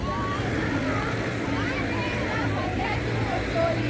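Indistinct voices talking over a steady low rumble.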